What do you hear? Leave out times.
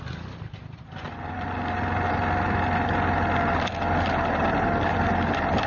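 A Beta Alp trail motorcycle's single-cylinder engine running at a steady pace, heard from a camera on the bike as it rides a stony track.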